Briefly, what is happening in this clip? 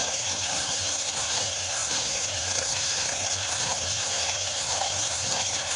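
Electric hand mixer running steadily at speed, its twin beaters whipping vegetable shortening and egg into a creamy batter in a glass bowl.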